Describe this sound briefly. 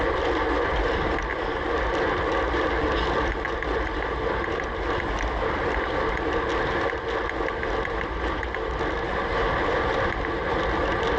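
Steady wind rush buffeting the microphone of a handlebar-mounted camera, with tyre and road noise from a racing bicycle ridden at about 36 km/h.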